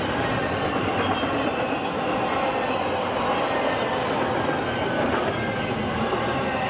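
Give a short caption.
Diesel locomotive passing.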